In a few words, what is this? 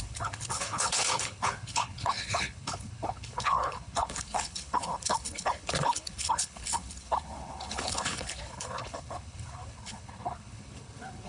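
chicken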